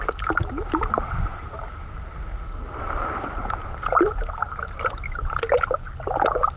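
Water splashing and sloshing in an ice-fishing hole as a hand lets a big bluegill go: a string of short, irregular splashes, the loudest about three and a half and five and a half seconds in.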